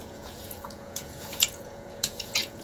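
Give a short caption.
Close-miked chewing of tteokbokki rice cakes and ramen noodles.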